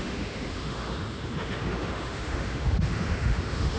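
Wind buffeting the phone's microphone over the sound of small sea waves lapping, a steady rushing noise with a brief low bump about three seconds in.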